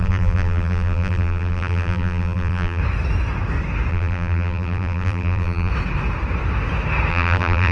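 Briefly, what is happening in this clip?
Freight train of covered hopper cars rolling away down the track: a steady low rumble of wheels and cars.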